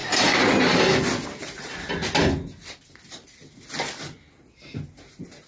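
Metal pieces scraping across a steel workbench for about a second and a half, then a single knock and a few faint taps.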